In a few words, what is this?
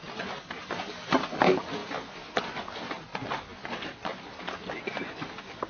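ticking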